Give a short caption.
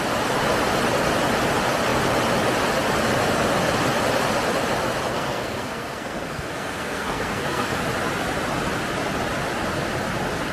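Rushing water of a rocky mountain stream.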